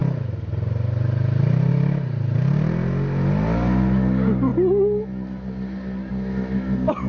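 Side-by-side UTV engine working hard as the machine ploughs through deep water. Its pitch wavers and dips, climbs about two and a half seconds in, then holds high and steady.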